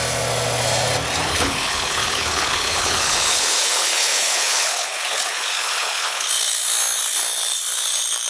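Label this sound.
chop saw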